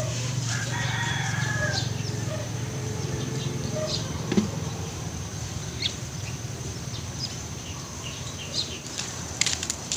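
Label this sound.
rooster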